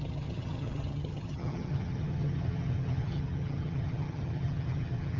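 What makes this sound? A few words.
boat engine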